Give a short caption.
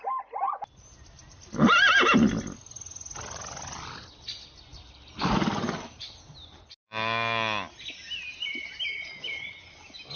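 A string of different animal calls.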